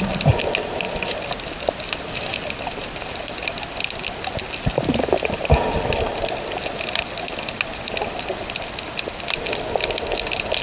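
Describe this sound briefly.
Underwater sound picked up by a GoPro in its housing: muffled water washing and gurgling against the camera, with scattered sharp clicks.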